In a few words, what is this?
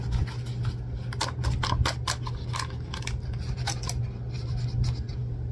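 paper bag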